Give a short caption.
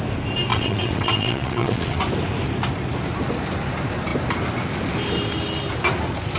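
A fishing boat's engine running with a steady low rumble.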